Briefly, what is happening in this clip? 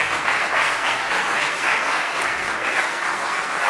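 Audience applauding steadily.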